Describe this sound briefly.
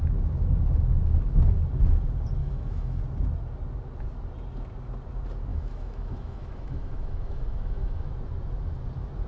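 Car driving on city roads: a steady low rumble of engine and road noise that swells and eases.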